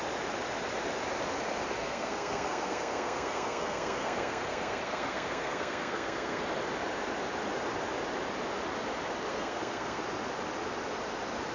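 The Goat River rushing over rocks through shallow rapids: a steady, even rush of water.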